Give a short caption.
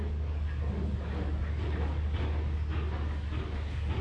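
Steady low machinery hum with irregular knocks and clatter over it.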